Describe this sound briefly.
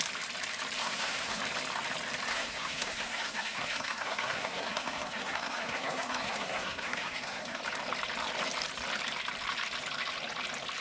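Battered whole chicken deep-frying in a stockpot of hot oil: a steady bubbling sizzle.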